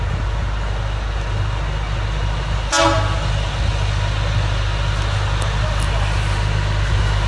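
Miniature-railway diesel locomotive sounding one short horn toot about two and a half seconds in as it approaches, over a steady low rumble.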